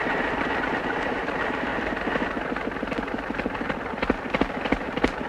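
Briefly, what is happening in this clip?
Old open touring cars driving in a line, their engines chugging and rattling.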